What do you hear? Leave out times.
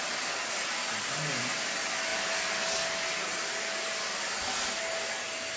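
Deerma DX700 stick vacuum cleaner switched on.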